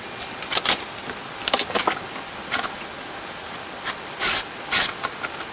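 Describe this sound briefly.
Scattered light clicks, taps and short scrapes of metal layout tools, a steel square and ruler and a pencil, being handled and set down on an OSB workbench. They come irregularly, a few at a time.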